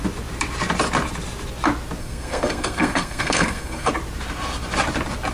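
Irregular small clicks and taps of a wire Z-bend push rod being worked into a model airplane's control horn by hand.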